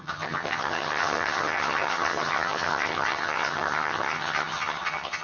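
Audience applauding, a steady mass of clapping that cuts off suddenly near the end.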